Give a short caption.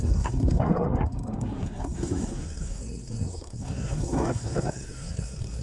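Spinning reel being cranked in bouts while a hooked taimen is played, the line under the fish's pull, over steady low background noise.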